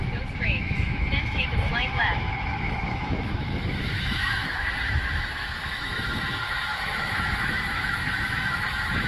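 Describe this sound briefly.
Wind rumbling on a bike-mounted camera's microphone while cycling, with road traffic mixed in.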